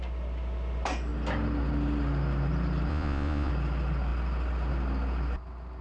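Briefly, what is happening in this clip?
Sharp metal clanks of steel on rail during track laying.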